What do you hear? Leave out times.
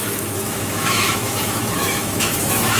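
A dosa sizzling on a flat steel griddle, with a metal spatula scraping and pressing on the hot plate now and then as the dosa is folded and cut.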